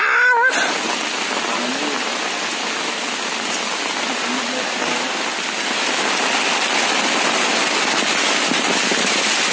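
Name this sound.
rain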